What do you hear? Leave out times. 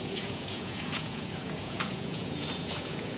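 Outdoor night background: a steady high hiss under low noise, with a few scattered sharp clicks and knocks.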